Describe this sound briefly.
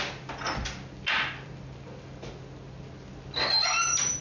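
Squeaks and clicks of a door being handled: a sharp click.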